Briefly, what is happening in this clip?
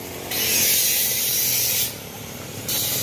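A motorcycle's engine running as it rides past close by.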